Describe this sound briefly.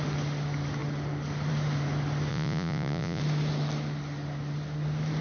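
Jet ski engine running steadily at cruising speed, a constant drone, with wind rushing over the microphone and water hissing off the hull.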